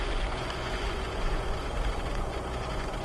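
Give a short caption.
Car driving: a steady low engine and road rumble.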